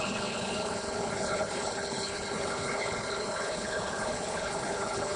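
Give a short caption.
Sawmill machinery running: a saw cutting wood over a steady mechanical hum.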